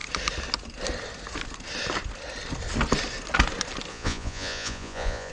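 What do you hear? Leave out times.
Full-suspension 29er mountain bike (a Giant Reign Advanced Pro 29) riding down a rough dirt and rock trail: tyres running over dirt and stones with a constant rattle and frequent sharp knocks from the bike, louder in bursts over rougher ground.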